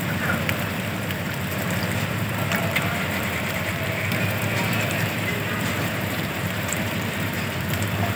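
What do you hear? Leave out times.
Heavy rain falling, over a steady low rumble.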